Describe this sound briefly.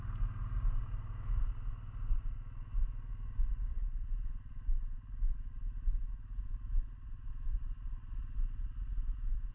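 A steady low rumble runs throughout.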